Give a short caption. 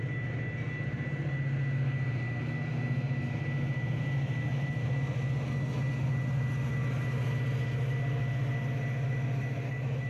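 Metra bilevel commuter train rolling past over a grade crossing, a steady low rumble of the cars on the rails, with the crossing's warning bell ringing on a high tone.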